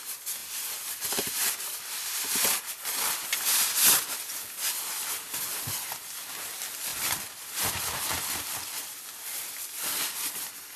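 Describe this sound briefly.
Handling noises: irregular rustling with light clicks and knocks as things are picked up and moved about.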